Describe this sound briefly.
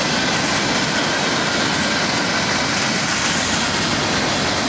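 Freight train cars rolling past, covered hoppers and tank cars: a loud, steady rumble and rattle of steel wheels running on the rails.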